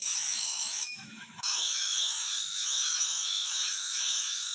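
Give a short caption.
Electric bench grinder's stone wheel grinding a steel blade: a steady, loud hissing rasp of metal on the wheel.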